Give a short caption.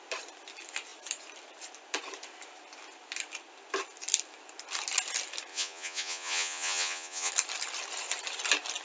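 Clear plastic bag crinkling and rustling as plastic model-kit sprues are handled and pulled out of it, with sharp clicks of the hard plastic sprues knocking together.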